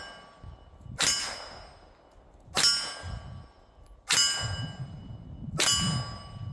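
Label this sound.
rifle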